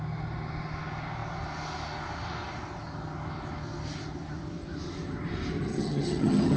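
Model jet turbine (EvoJet 170) of an RC sport jet throttled back on landing approach and touchdown: a thin, steady high whine over a rushing hiss. It gets louder over the last couple of seconds as the jet comes closer.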